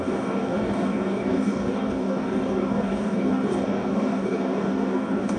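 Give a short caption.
Tarnow TUJ50 gap-bed engine lathe running under power: a steady motor and headstock drive hum.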